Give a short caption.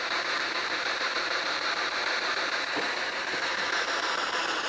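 Spirit box sweeping through radio frequencies.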